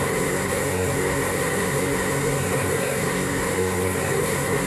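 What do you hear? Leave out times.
Electric high-pressure air compressor running steadily with an even hum, pressurising a resealed valve to test it for leaks. It ends with a short hiss of air.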